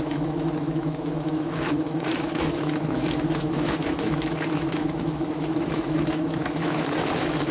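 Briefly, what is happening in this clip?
Clear plastic bag crinkling and rustling as wild honeycomb is cut with a knife and pushed into it.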